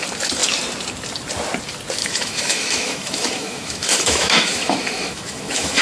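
Rhodesian ridgeback gnawing on a leg of lamb bone: irregular crunching and sharp cracks of teeth on bone, with the two loudest cracks close together about four seconds in.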